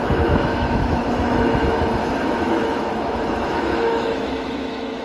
Soundscapes > Urban
ratikka4 copy
The tram driving by was recorded In Tampere, Hervanta. The sound file contains a sound of tram driving by. I used an Iphone 14 to record this sound. It can be used for sound processing applications and projects for example.
tram, traffic, vehicle